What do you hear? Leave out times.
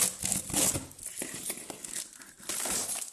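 Clear packing tape being slit and ripped off a cardboard box, with the cardboard flaps and plastic wrapping rustling and scraping in a quick run of irregular strokes.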